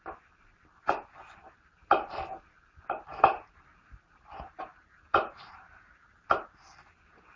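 Kitchen knife slicing a green bell pepper into strips on a plastic cutting board: about ten sharp, irregular taps as the blade cuts through and strikes the board.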